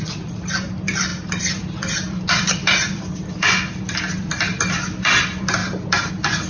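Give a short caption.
Metal forks and a knife clinking and scraping against plates as steak is cut and eaten, in irregular short clicks with a few sharper clinks, over a steady low hum.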